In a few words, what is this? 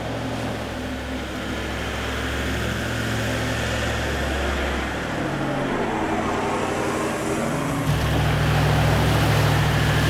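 4WD engine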